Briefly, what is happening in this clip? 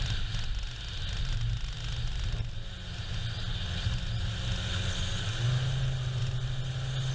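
A car driving on an open road: a steady, loud low rumble of engine and tyres with noise of air rushing past.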